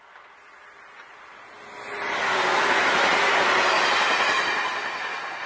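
A 475 series electric multiple unit passing at speed. Its running noise grows quickly about one and a half seconds in, is loudest for a couple of seconds, then fades as the train draws away.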